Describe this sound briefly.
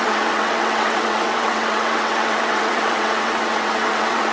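Steady mechanical whir with a constant low hum running under it, typical of a film projector motor and fan running while silent home-movie film plays.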